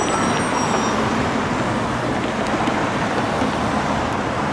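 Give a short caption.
Road traffic: cars and trucks driving past on a multi-lane road.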